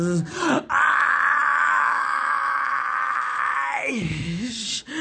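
A man's unaccompanied singing voice, in a nu metal style. He holds a sung note for about a second, then lets out a harsh, raspy scream for about three seconds that falls in pitch at the end, and is singing again just before the end.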